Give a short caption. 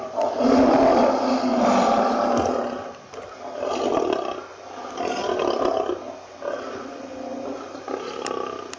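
Lion roaring.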